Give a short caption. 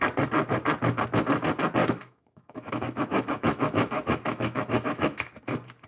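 Small coarse saw blade of a Gerber Dual Force multi-tool sawing through the wooden base of a mousetrap in rapid back-and-forth strokes, a rasping cut through wood.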